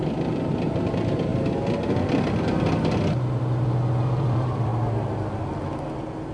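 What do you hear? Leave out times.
Assault amphibious vehicle's diesel engine running as its tracks churn through the surf, with water splashing.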